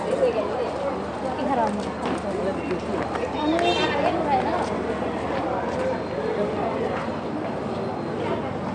Unnamed Road, Maymyo, Myanmar (Birma) - pyin u lwin may myo central market II
pyin u lwin may myo central market II